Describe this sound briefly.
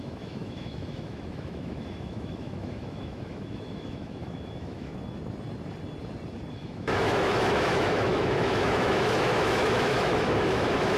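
Jet engine noise on an aircraft carrier flight deck, from the X-47B unmanned aircraft's turbofan waiting on the catapult.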